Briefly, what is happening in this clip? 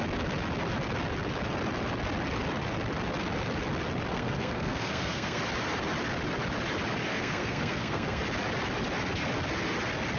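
Wind buffeting the microphone on a moving Yamaha Lander 250 motorcycle, over the steady drone of its single-cylinder engine.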